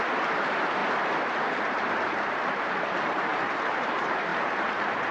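Audience applauding steadily, the clapping easing slightly near the end.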